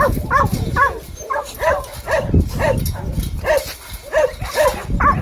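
Dog barking over and over in an even series, about two short barks a second.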